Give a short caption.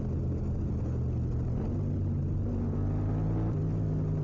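Yamaha MT-07's parallel-twin engine under way: it revs up and drops back again and again as the rider accelerates through the gears and rolls off.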